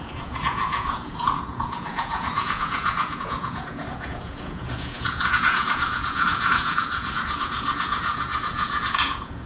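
Toothbrush scrubbing back and forth across teeth in quick, even strokes: two spells of brushing, the second louder, ending abruptly near the end.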